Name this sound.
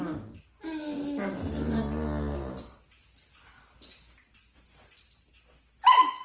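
dog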